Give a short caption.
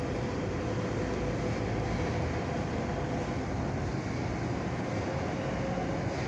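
Madrid Metro Line 7 train running through a tunnel, heard from inside the passenger car.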